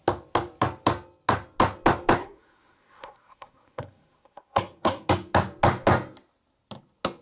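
Small hammer tapping metal clamps onto the plastic rim seam of a washer's outer tub, sharp knocks about four a second in three runs with short pauses between.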